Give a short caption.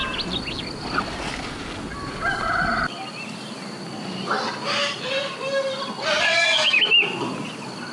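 Farmyard chickens calling, with a rooster crowing.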